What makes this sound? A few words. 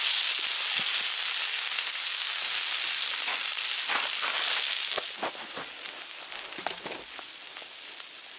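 sizzling food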